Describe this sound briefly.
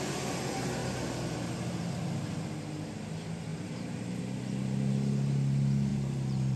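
A bus's engine and road noise as it passes.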